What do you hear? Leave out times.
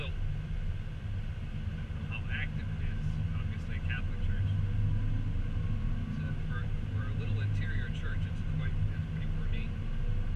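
Steady low rumble of a car's engine and tyres heard from inside the cabin while driving on a paved road.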